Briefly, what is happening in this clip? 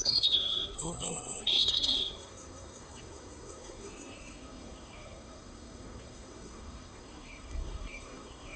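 European robin singing.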